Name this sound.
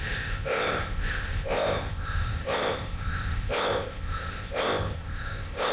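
breathing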